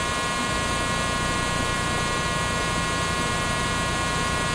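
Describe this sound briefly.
Steady electrical mains hum with a buzz of many evenly spaced overtones, unchanging throughout.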